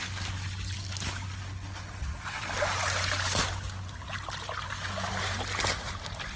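Shallow water splashing and trickling as a net is pulled and lifted through it by hand, with louder splashes about three seconds in and again near the end.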